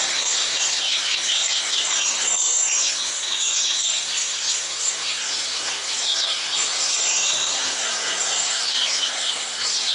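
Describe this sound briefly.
Wind chimes ringing continuously.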